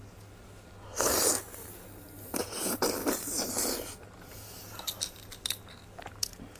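Close-miked slurping and chewing of soft beef bone marrow, with a loud suck about a second in and more wet mouth sounds after it. Small clicks and scrapes of a thin metal spoon digging marrow out of the bone follow near the end.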